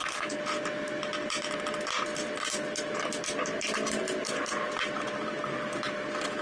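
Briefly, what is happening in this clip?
Irregular metallic clinks, taps and clatter as the rusty parts of an antique hand plane are handled and taken apart with a screwdriver and set down on a wooden bench.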